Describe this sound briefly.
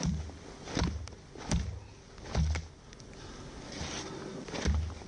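About seven sharp thumps and slaps, unevenly spaced, from a freshly landed silver salmon being handled and knocked against wet mud, over a low rumble.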